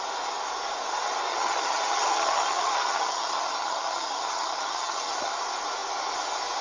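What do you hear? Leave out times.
Steady hiss of background noise that swells and fades slightly, with no distinct handling sounds standing out.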